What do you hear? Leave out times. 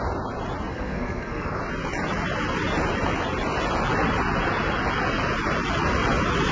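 Small sea waves breaking and washing up a sandy beach.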